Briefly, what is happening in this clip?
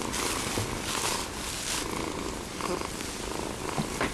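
Kitten purring steadily without a break.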